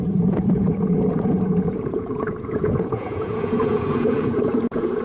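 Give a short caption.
Scuba breathing heard underwater.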